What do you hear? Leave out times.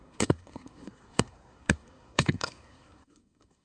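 Wood being worked by hand.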